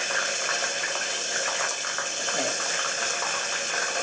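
Nori seaweed wraps deep-frying in very hot oil in a pot: a steady sizzle with dense crackling.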